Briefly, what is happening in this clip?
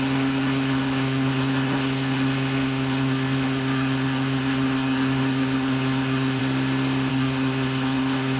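Car engine fed by a Weber 32/34 DMTL twin-choke carburettor idling steadily, an even hum with no change in speed.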